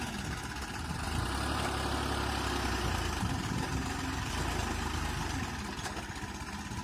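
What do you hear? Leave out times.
Massey Ferguson DI diesel tractor engine running under load while its rear scraper blade drags soil.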